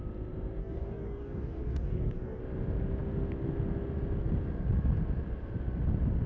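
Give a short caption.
BMW R1150R's boxer-twin motorcycle engine accelerating through the gears, its pitch rising and dropping back at each change.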